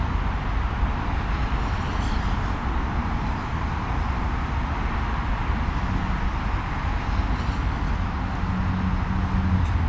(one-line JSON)
{"title": "Parodų g. 2, Vilnius, Lithuania, traffic", "date": "2022-05-28 20:11:00", "latitude": "54.67", "longitude": "25.22", "altitude": "94", "timezone": "Europe/Vilnius"}